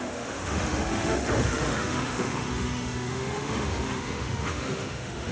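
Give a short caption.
Porsche Cayenne towing an off-road camper over a rough, muddy trail: steady engine and running-gear rumble with a few knocks and rattles from the rig.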